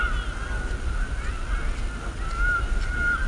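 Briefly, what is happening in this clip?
Distant bird calls, short rising-and-falling calls scattered throughout.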